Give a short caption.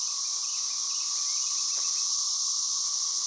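Loud chorus of many cicadas droning steadily without a break.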